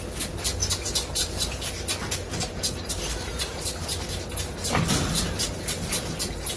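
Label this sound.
fawn suckling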